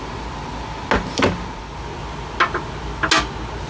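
Three pairs of short, sharp clicks and taps of hard objects being handled, the last pair the loudest, over a faint steady hum.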